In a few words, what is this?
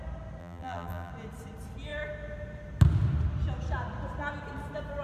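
basketball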